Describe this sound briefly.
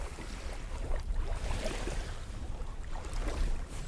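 Wind buffeting the microphone in an uneven low rumble, with irregular swells and scrapes of rustling noise.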